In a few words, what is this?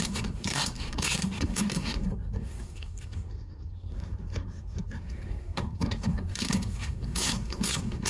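ratchet wrench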